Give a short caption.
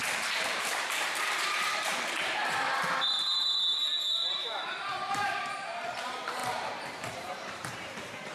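A basketball bouncing on a hardwood gym floor amid indistinct crowd and player voices, all echoing in a large hall.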